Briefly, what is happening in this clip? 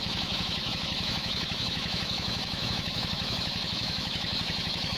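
Homemade circular saw bench running steadily, its large blade ripping sengon logs lengthwise into boards over a continuous low motor hum.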